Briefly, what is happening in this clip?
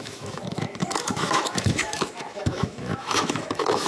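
A sealed cardboard trading-card box being handled: cardboard rubbing and tapping, with crinkling and tearing of its wrapper in bursts.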